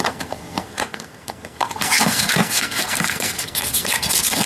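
A small cardboard box being opened by hand: a few sharp clicks and scrapes from the flaps, then bursts of crinkling from the plastic bag inside being handled.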